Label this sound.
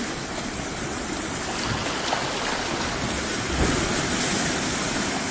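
ocean waves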